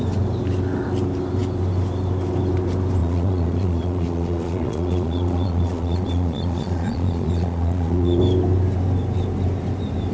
Hunting Island, SC, USA - Hunting Island State Park Pier
The area next to the bridge to Fripp Island, as heard from a fishing pier. The pier is part of hunting Island state park. The ambience is quiet, yet distinct. A series of bumps are heard to the right as cars and trucks pass over the bridge. Birds and other small wildlife can be heard. There were other visitors around, and some people pass very close to the recorder.
[Tascam Dr-100miii & Primo EM-272 omni mics]
South Carolina, United States, 26 December 2021, 16:23